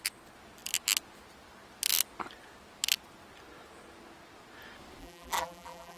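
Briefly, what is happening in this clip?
Pocket knife shaving a wooden branch: about fifteen short, sharp scraping cuts.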